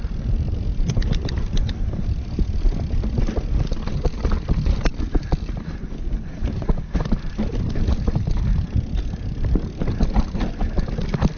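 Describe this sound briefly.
Mountain bike riding fast down a dirt trail: steady wind rumble on the microphone, with tyre noise and frequent rattles and knocks from the bike over the bumps.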